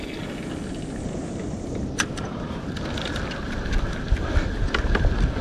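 Wind on the microphone and choppy sea water sloshing around a kayak, a steady rumble and hiss, with a few sharp clicks and knocks, the plainest about two seconds in.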